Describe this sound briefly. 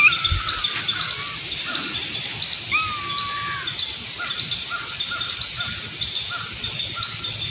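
Wild birds calling and chirping in the trees: scattered runs of quick repeated notes and a few sliding calls. Underneath, a steady, fast, high-pitched pulsing chirr goes on without a break.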